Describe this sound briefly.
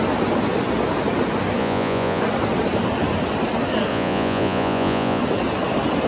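Stream water rushing over rock rapids at a small waterfall.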